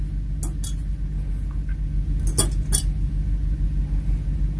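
Small metal spacers being dropped onto screws on a metal plate: a few light metallic clicks, in two pairs about two seconds apart.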